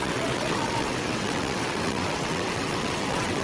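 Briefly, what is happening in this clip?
Fast, turbulent river water rushing and churning steadily around a vehicle stuck midstream.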